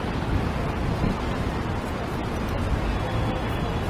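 Steady noise of heavy city street traffic: cars and taxis running with a constant low rumble.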